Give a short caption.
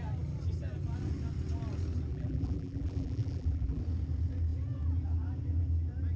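Pure stock race car engine idling steadily as a loud, even low rumble, with voices talking faintly in the background.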